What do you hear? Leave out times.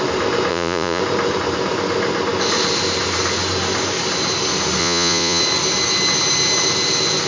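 A machine running steadily with a continuous drone.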